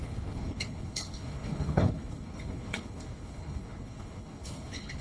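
Metal spoon and fork clinking against a plate and bowl while eating: a few separate sharp clinks, the loudest about one and a half seconds in. A steady low background rumble runs underneath.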